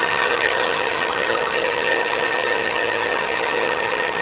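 TOS FA4V vertical milling machine's spindle running free at 500 rpm with no cut being taken. A steady, even mechanical hum with a few constant tones.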